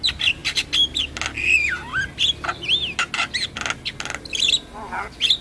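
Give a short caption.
Javan myna singing a fast, varied chatter of sharp clicks, squawks and short whistles.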